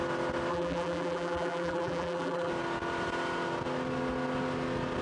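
Mestra 240's 250 hp 4.5-litre petrol engine on an Alpha sterndrive running steadily at full throttle, about 5,200 rpm, a constant hum with several fixed tones over a rush of noise.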